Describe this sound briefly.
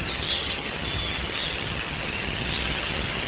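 Small songbirds singing, many short high chirping notes throughout, over a steady background hiss.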